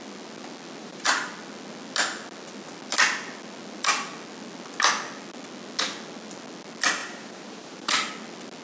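Fingers pressing and poking into a soft, glossy slime, giving short, sharp clicking pops about once a second, nine in all, each dying away quickly.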